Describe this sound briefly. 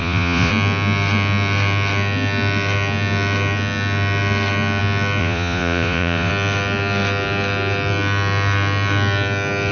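Electric hair clipper running with a steady low buzz as its blade cuts short hair on the back and sides of a man's head.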